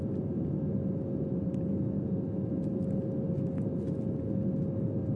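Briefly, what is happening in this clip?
Airbus A320-family airliner's jet engines at takeoff thrust, heard from inside the cabin during the takeoff roll: a loud, steady rumble with a steady whine.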